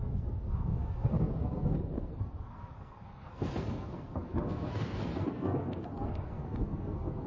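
Thunder rumbling, with a sudden louder peal about halfway through.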